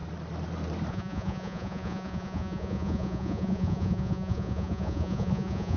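Mercury Pro XS outboard motor running on a bass boat, a steady low hum with prop wash churning behind. It grows louder over the first three seconds, then holds steady.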